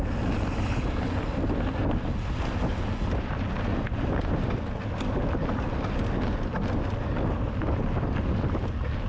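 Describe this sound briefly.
Loud, steady wind buffeting the microphone of a POV camera on a cross-country mountain bike ridden at race pace, over the rushing noise of the bike rolling over the trail, with scattered sharp knocks.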